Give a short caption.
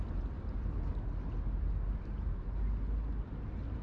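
Wind buffeting the microphone outdoors: a steady low rumble that swells and eases, with a lighter hiss above it.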